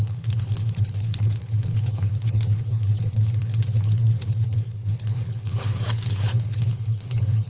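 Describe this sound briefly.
Hands patting, rubbing and crumbling dry clay soil packed onto a metal stove, a run of small scratches and crackles. A steady low hum sits underneath throughout.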